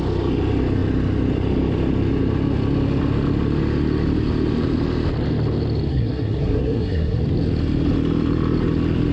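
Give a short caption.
1985 Honda ATC 200M three-wheeler's single-cylinder four-stroke engine running under way, its pitch rising and falling several times as the rider works the throttle and gears.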